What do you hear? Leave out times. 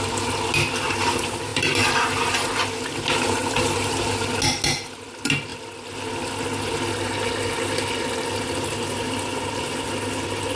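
A metal spoon stirring chicken curry in a stainless steel pot, clinking and scraping against the pot's sides about a dozen times, over the steady sizzle of the curry cooking.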